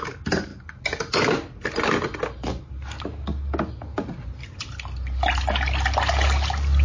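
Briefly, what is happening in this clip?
Water in a plastic tub.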